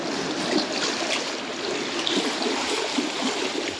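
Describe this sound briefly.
Shallow surf washing and splashing over the sand, with wind on the microphone.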